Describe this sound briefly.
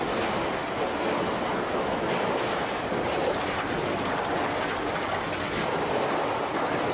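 Sawmill lumber-handling line running: chain conveyors and moving timber make a steady, dense mechanical rattle and clatter, with light knocks of wood on steel.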